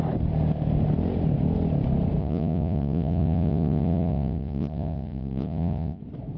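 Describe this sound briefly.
Dirt bike engine running hard under throttle on a trail.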